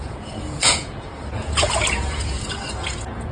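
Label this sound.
rice cooker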